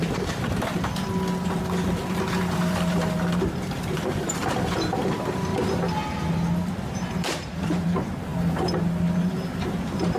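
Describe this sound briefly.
Demolition excavator breaking up a concrete building: its engine runs steadily while the grab crunches into the structure, with several sharp cracks and clatters of breaking masonry.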